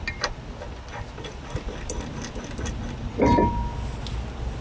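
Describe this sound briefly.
Metal clinks and small knocks as steel wheel bolts are handled and fitted through a new brake disc onto the hub.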